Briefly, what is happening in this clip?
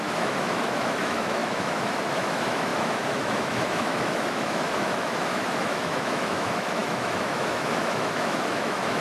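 Mountain river rushing through small rapids over rock ledges and boulders: a steady, loud rush of white water.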